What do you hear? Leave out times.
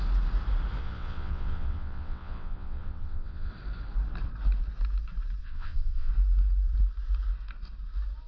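Wind buffeting the microphone during a downhill ski run, a steady rumbling rush, with the skis hissing and scraping over packed snow.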